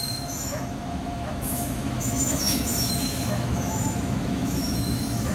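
Indian Railways WAP-7 electric locomotive and its blue passenger coaches running past along the platform: a loud rolling rumble under a steady hum, with high-pitched wheel squeal coming and going in repeated bursts.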